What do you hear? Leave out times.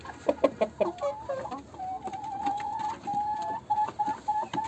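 Desi chickens clucking.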